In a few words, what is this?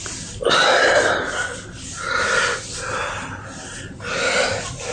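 cough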